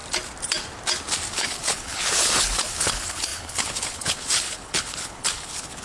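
Steel head of a short-handled pick striking the ground again and again, about two sharp clicks a second, with a brief rustle of leaves and soil about two and a half seconds in. The strikes are meeting rock just under the surface.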